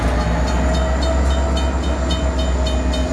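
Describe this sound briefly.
Norfolk Southern diesel-electric locomotives, GE C40-9W units behind an SD60, passing close by: a steady low engine drone with a whining tone over it and rolling wheel noise.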